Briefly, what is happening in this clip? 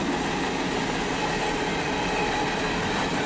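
Empty CSX coal hopper cars rolling past at close range.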